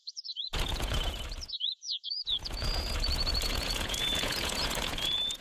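Small birds chirping in quick repeated phrases with a few short whistled trills, heard alone near the start and again about one and a half seconds in. In between and through the second half, scratchy rustling and light clicking from miniature clay bricks and a toy wheelbarrow being handled on sand.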